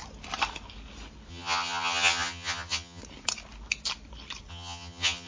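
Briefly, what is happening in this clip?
Close-miked crunching and chewing of soft, powdery ice.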